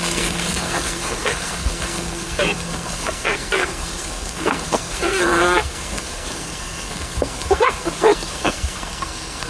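A flock of young Red Ranger broiler chickens calling with scattered short squawks and cheeps while they feed. The loudest and longest calls come in the middle and about seven and a half seconds in.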